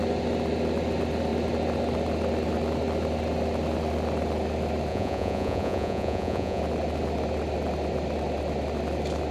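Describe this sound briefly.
Single-engine Cessna's piston engine and propeller droning steadily, heard from inside the cabin.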